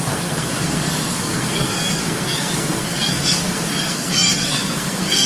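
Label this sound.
animal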